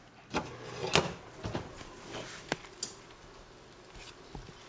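Kitchen handling noises while a meal is made: about half a dozen separate knocks and clicks, like drawers, cupboard doors and dishes, the loudest about a second in.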